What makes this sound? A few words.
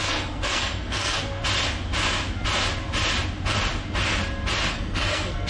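air pump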